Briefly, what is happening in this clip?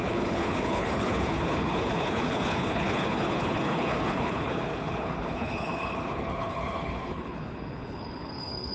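A train of passenger coaches rolling in alongside a platform and braking.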